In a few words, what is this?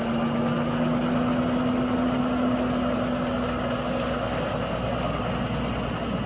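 tractor engine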